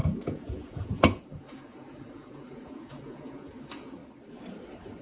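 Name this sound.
screwdriver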